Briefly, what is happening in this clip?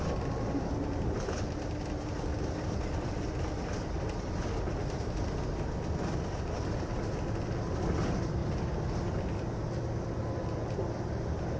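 Mercedes-Benz O405 N2Ü city bus running, heard close to the rear of the bus: a loud, steady rumble whose low engine note swells and eases a few times.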